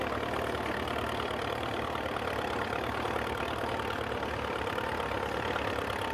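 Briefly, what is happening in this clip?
Engine of a vintage steel-wheeled tractor running steadily under load while pulling a plough.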